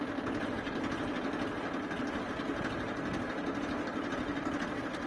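Tractor engine idling steadily with a fast, even running beat.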